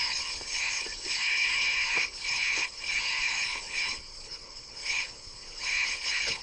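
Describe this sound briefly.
Electric hydraulic pump of a 1/14-scale RC hydraulic excavator whining as the boom, stick and bucket are worked.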